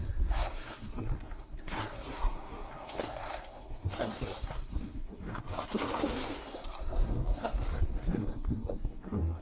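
Wind rumbling on the microphone over water noise, with irregular splashes as a hooked fish thrashes at the surface beside the boat.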